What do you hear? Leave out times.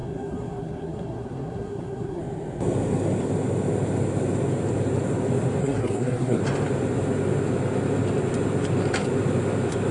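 ED75 electric locomotive standing with its cooling blowers running, a steady drone.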